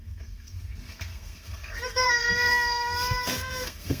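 A child's voice holding one high, steady note for nearly two seconds, starting about two seconds in, over a low steady hum.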